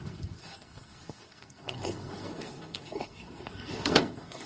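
The door of a camping rig being closed up: faint handling and rubbing, a small knock about three seconds in, then a sharper knock a second later.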